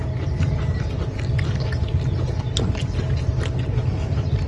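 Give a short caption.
People eating with their hands, with mouth clicks and smacks of chewing over a steady low rumble.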